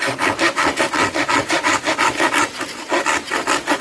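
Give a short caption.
Hand saw cutting wood in quick, even back-and-forth strokes.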